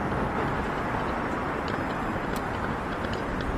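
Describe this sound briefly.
St. Louis Car Company R42 subway train approaching on an elevated steel track, a steady rumble of wheels on rail.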